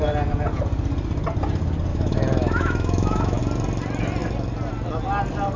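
A vehicle engine idling with a steady low throb, strongest in the first half and a little quieter later, under faint background talk.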